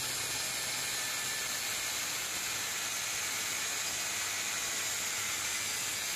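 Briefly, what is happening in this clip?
Angle grinder with a thin cut-off disc running steadily and cutting into hardened truck spring steel, a continuous high-pitched whine over a grinding hiss.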